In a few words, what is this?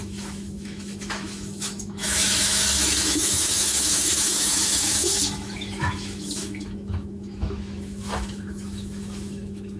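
faucet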